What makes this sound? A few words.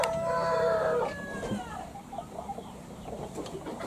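chicken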